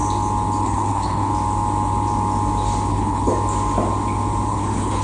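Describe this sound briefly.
An inch-and-a-half electric water pump running steadily to fill a flood-test tank, giving a constant low hum with a steady high whine over it and a few faint ticks.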